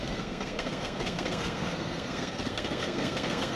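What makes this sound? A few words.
steam train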